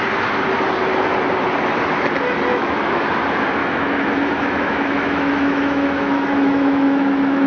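EMD WDP 4B diesel locomotive's 16-cylinder two-stroke engine running under power in the distance as the train comes along the line. It makes a steady rushing drone with a hum that settles to a lower, stronger tone about three and a half seconds in.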